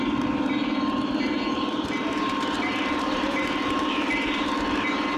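Model train's electric motor and gears whirring, with its wheels running on the track, heard close up from a camera riding on the train: a steady mechanical drone with a fine rapid flutter.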